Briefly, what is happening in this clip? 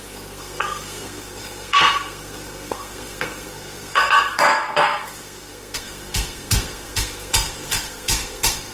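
Granite mortar and pestle pounding dried red chilli and grated coconut into sambol.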